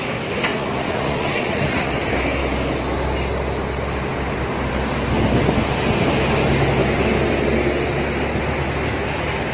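Road traffic: a steady rumble of passing vehicles, with a heavier vehicle growing louder around the middle and easing off toward the end.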